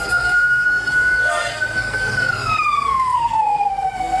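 A siren wailing: its pitch holds high for about two seconds, falls slowly, and starts to rise again near the end.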